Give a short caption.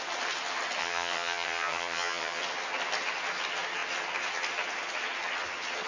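Audience applauding.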